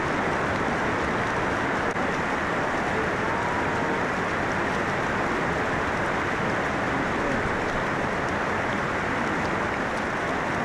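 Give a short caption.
Steady rushing of water, an even hiss that never breaks.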